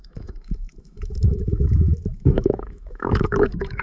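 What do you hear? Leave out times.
Muffled underwater sound from a camera in its waterproof housing: irregular low thumps and water swishes as a freediver swims and handles his speargun and torch, with a few sharper knocks.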